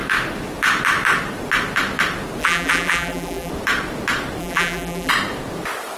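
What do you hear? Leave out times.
A metal spoon tapping on the hard, glassy sugar-candy shell of a candy apple: about sixteen sharp, briefly ringing taps in irregular groups, the sign that the coating has set to hard candy.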